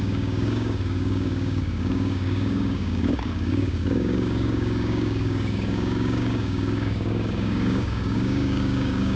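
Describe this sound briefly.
ATV engine running while riding a trail, its pitch rising and falling with the throttle.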